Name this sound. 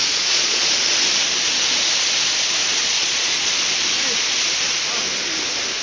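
waterfall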